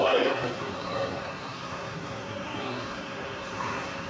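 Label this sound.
RC car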